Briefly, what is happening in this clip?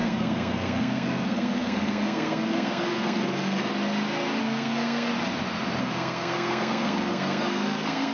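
Chevrolet LT1 V8 with an LT4 conversion, hot cam and longtube headers, running on a chassis dyno.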